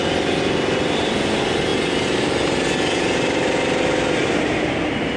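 Engine hum of a motor vehicle passing, over a steady urban background noise. It swells about three and a half seconds in and fades near the end.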